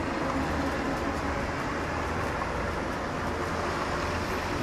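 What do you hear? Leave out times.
Steady, broad roar of a jet airliner passing at cruise altitude, a Boeing 777-200LR with GE90 engines, heard from the ground.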